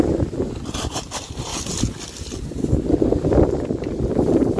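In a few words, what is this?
wind and gravel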